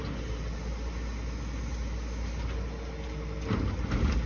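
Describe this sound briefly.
Rear-loading garbage truck running at the curb.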